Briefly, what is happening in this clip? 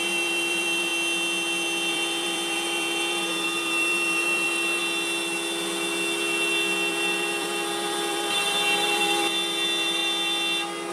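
CNC router's spindle router running under load as it mills a pocket into a panel: a steady whine made of several held tones.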